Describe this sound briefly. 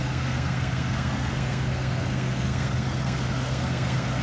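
Combine harvester engine running steadily while the machine harvests corn, with a constant low hum under the rush of threshing.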